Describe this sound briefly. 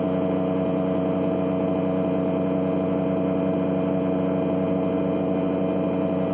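Electric radiator cooling fan, driven through its PWM-controlled fan control module, running at full speed at 100% duty cycle with a steady hum.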